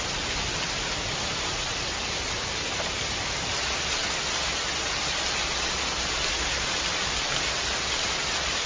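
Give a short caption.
Steady rain sound, an even hiss with a low rumble underneath, running without change as a background track.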